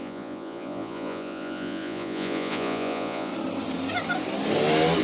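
A vehicle engine running steadily and growing gradually louder, with a few faint light clicks as a screwdriver works on a small metal motor fan.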